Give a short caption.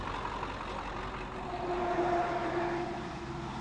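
A truck engine idling with a steady low hum.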